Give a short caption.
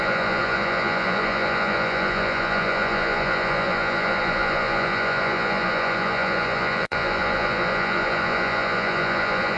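Electric dryer running steadily: a continuous whooshing hiss of blown air with a fixed motor hum underneath.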